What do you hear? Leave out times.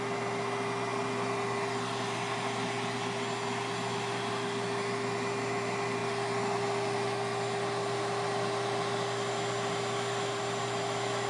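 Fein Multimaster oscillating tool and a vacuum running together on tile grout.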